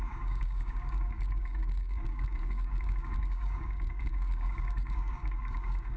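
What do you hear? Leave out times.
Steady low rumble of wind and road noise picked up by a GoPro on a moving mountain bike.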